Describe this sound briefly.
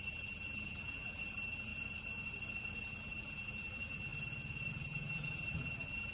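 Insect chorus: a steady high-pitched whine of several even tones, unchanging throughout, over a faint low rumble.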